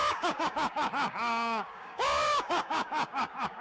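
A man's voice laughing in quick bursts, then letting out drawn-out loud cries.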